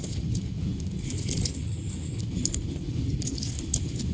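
Small fire of birch bark and resin-rich fatwood shavings burning, giving a few faint, sharp crackles over a low steady rumble.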